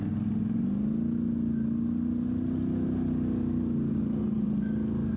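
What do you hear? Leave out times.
ATV engine running under throttle through mud, its pitch rising and falling in waves as the throttle is worked.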